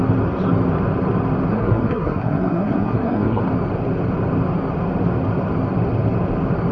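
Steady road and engine noise heard inside a moving car: a continuous low hum with tyre noise over it.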